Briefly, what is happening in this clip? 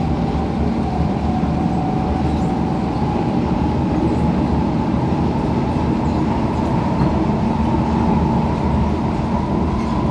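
Interior running noise of an SMRT C651 Siemens metro train.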